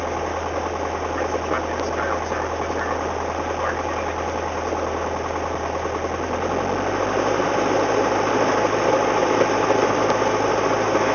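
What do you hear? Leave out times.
Cessna 172's piston engine and propeller, heard from inside the cockpit, running steadily at low power while taxiing.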